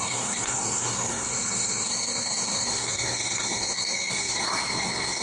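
Steady high-pitched chorus of insects such as crickets, with a rapid pulsing chirp that fades out about half a second in.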